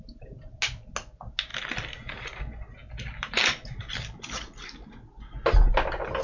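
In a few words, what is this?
clicks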